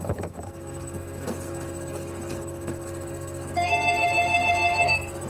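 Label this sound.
telephone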